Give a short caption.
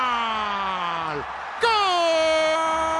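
A football commentator's drawn-out goal cry in Spanish.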